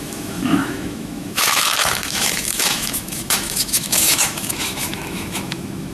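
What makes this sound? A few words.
paper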